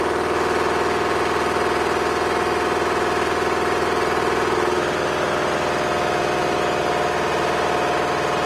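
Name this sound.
lift truck engine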